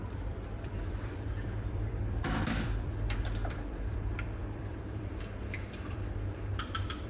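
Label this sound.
colander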